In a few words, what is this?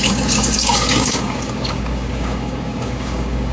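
water tap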